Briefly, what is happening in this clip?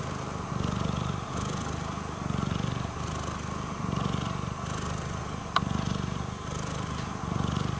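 Long-haired calico cat purring steadily.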